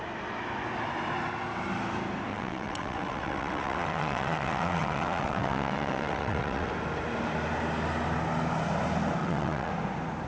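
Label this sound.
engine roar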